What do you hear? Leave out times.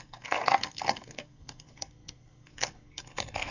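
A Match Attax trading-card packet being torn open.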